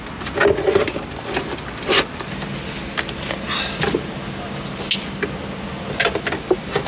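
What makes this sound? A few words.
rummaging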